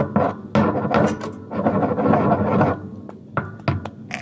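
Stone pestle stirring and grinding a wet white slime mixture in a stone mortar: steady scraping and rubbing of stone on stone, with a few sharp knocks. The scraping eases off after about three seconds, leaving a couple of separate knocks.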